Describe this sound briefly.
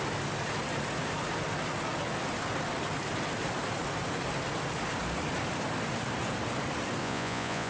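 Heavy downpour on a road: a loud, steady hiss of pouring rain and running water, with a faint low hum of idling vehicle engines underneath.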